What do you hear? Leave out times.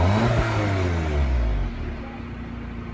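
2016 Audi TT's 2.0-litre turbocharged four-cylinder engine, heard at the dual exhaust tailpipes, being revved at standstill.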